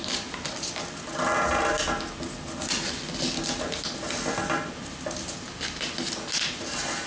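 Sheet of paper being folded in half and creased by hand on a glass tabletop: rustling with scattered crisp crackles and light taps, and a louder swish about one and a half seconds in.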